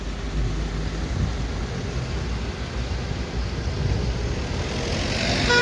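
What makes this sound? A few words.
traffic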